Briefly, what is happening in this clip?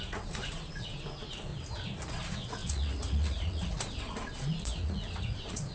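Chickens: a continuous stream of rapid, high, downward-sliding peeps, like chicks calling, without a pause. A few sharp clicks of a knife on a wooden cutting board and an intermittent low rumble lie underneath.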